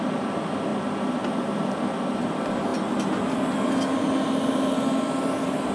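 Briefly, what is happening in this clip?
TIG welding a round seam on a steel tube: the steady buzzing hiss of the arc together with the hum of the welding equipment.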